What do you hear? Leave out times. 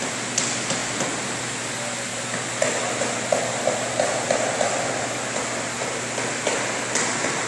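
Steady machine hum and hiss.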